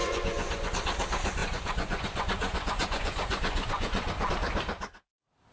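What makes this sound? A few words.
train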